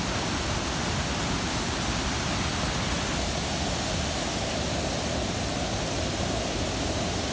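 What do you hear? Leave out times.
Steady, loud rush of a river in flood pouring over a waterfall and rapids, the water high and churning.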